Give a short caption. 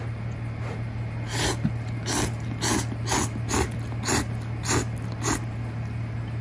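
Instant ramen noodles being slurped.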